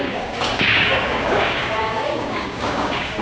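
One sharp crack about a second in, followed by a short fading hiss, over people talking in the background.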